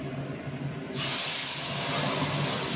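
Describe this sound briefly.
Hot oil sizzling steadily in a karahi on a gas burner.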